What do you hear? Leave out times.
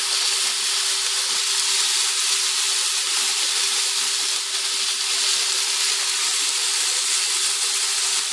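Marinated lamb skewers sizzling on a hot Tefal electric plancha griddle.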